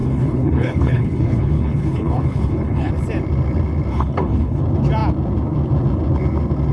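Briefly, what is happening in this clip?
Wind buffeting the microphone and bicycle tyres rolling over a packed-gravel road while riding, a steady low rumble.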